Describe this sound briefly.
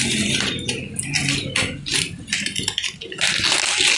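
Plastic packaging crinkling and rustling as hands work a sunglasses box, its clear plastic bag and bubble wrap.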